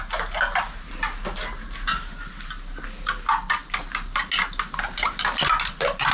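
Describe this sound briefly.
Pots and dishes clinking and knocking as they are handled and washed by hand, with some water.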